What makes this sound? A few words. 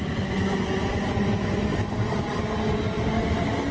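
electric train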